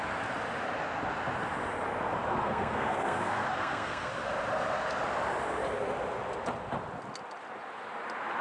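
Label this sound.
diesel locomotive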